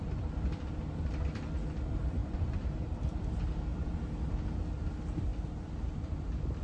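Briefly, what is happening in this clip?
Volvo B9TL double-decker bus's six-cylinder diesel and road noise, heard from the upper deck while under way: a steady low rumble with a faint hum that shifts slowly in pitch, and occasional light rattles and clicks.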